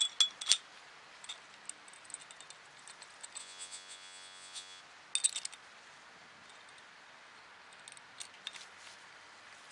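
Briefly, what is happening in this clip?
Small metallic clinks and ticks of a bolt and nut being handled and fitted through a steel adapter plate on the foot of a high-lift jack. The clinks come scattered.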